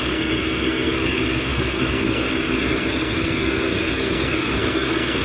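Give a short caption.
Glassblowing bench torch burning with a steady rushing roar, over a constant low hum.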